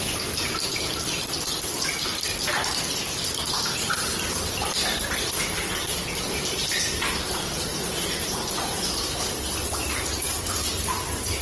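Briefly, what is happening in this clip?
Water trickling and dripping inside a rock mine tunnel: a steady wash of running water with many irregular, sharp drips falling into it.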